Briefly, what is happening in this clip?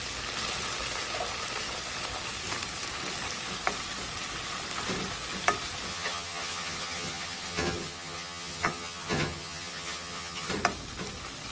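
Canned tuna and sliced onions sizzling in butter and a little oil in a nonstick frying pan, a steady frying hiss. A wooden spoon stirs and clacks against the pan.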